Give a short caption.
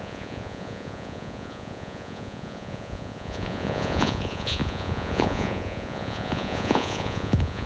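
Tennis rally on a hard court.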